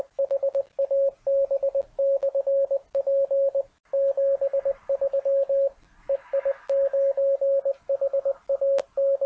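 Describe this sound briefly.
Morse code (CW): one steady mid-pitched beep keyed on and off in short and long tones with gaps between letters, over faint hiss.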